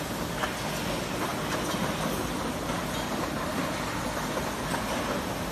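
Steady mechanical running noise of an automated multi-head soldering robot and the machinery around it, with a few faint clicks.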